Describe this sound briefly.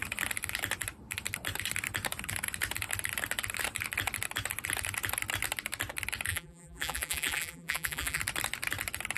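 Fast typing on a tape-modded Keychron Q1 mechanical keyboard with lubed Durock linear switches and MT3-profile keycaps: a dense, rapid run of keystrokes.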